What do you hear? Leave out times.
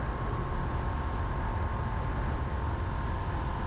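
Honda Rebel 500's parallel-twin engine running at a steady cruise, with heavy wind rush over the microphone. A few steady engine tones sit above a constant low roar.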